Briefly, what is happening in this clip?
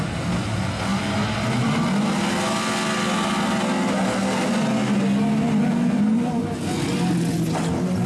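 Several bilcross race cars' engines revving hard at full throttle, pitch climbing and dropping again and again as the drivers shift gears and lift for corners, with tyre noise on the loose surface.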